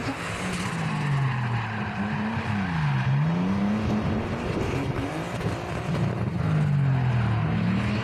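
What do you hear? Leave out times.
BMW E30 turbo drifting: its engine revs rise and fall again and again as the throttle is worked, over tyres skidding and squealing on the tarmac.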